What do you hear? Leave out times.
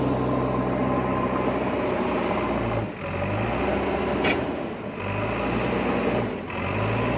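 Motorized toy wheel loader's small electric motor and plastic gears whirring steadily.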